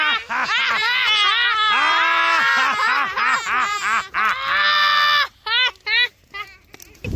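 A child and an adult shrieking, squealing and laughing in a long run of high, rising-and-falling cries, breaking into a few short yelps near the end.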